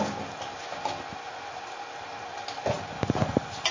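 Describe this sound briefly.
Metal spatula scraping and tapping against a stainless-steel kadhai as frying onions and spices are stirred, over a steady low sizzle.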